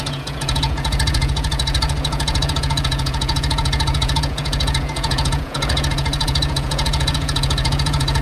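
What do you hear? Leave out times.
1922 Morris Bullnose's 11.9 HP four-cylinder side-valve Hotchkiss engine heard from the exhaust end, running unevenly just after starting.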